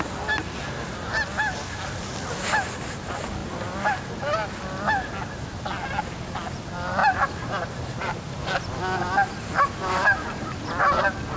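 A flock of cackling geese calling: short, high honks, scattered at first, then coming thicker and louder from about halfway through as several birds call at once.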